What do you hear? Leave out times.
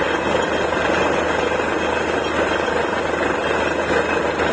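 Borewell drilling machine running, with a loud, steady rush of air and water from the bore.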